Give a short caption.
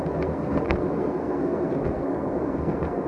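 Car engine and tyre noise heard from inside the cabin.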